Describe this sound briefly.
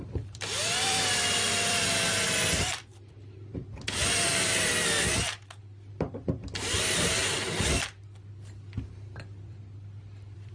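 Cordless drill with a 5.5 mm split-point metal bit whining as it bores through a compressed stack of PVC binder covers, six short runs in two groups of three.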